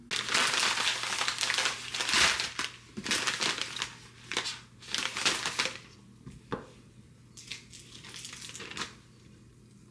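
Plastic food packaging crinkling and rustling as it is handled, loud and dense for the first several seconds, then lighter and sparser, with one sharp click partway through.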